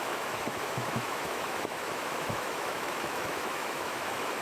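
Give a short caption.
Steady hiss of falling rain, with a few faint ticks.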